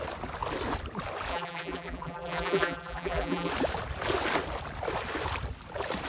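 Footsteps swishing through wet ground or vegetation, a surge about every second or so, with a low wind rumble on the microphone.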